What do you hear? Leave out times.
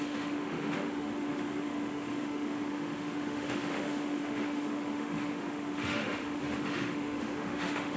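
A steady hum on one pitch over room noise, with a few faint scattered clicks and knocks.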